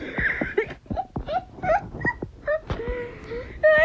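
A person laughing helplessly and breathlessly: breathy wheezes at first, then short, high, squeaky sounds and a longer held note near the end.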